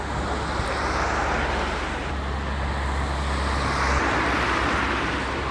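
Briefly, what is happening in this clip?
Road traffic passing close by on a highway: cars swish past one after another over a steady low rumble.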